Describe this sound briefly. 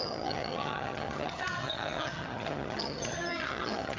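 A basketball bouncing on a hardwood gym floor during play, amid the continuous chatter and calls of players and spectators in a large gym.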